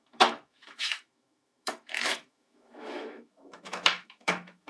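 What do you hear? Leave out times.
Small neodymium magnetic balls clicking and snapping together as they are handled and pressed into blocks.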